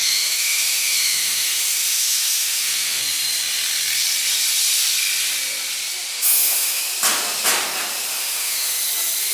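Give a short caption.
Handheld orbital sander running steadily against a primed steel bus panel: a constant whine over a loud hiss.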